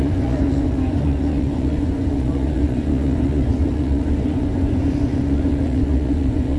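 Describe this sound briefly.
A car engine idling steadily at close range, a constant low hum with no revving, under the chatter of a crowd.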